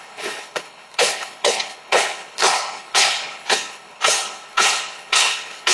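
Wood being chopped with a hand tool: a light tap, then about ten sharp strikes, roughly two a second, each ringing briefly before the next.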